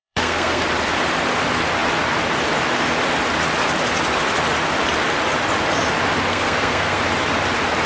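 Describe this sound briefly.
Shallow water running over a pebble shore.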